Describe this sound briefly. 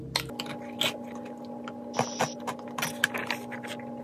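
Close-up crunching and chewing of small pieces of crisp sablé cookie: a scatter of short, crisp clicks over a faint steady hum.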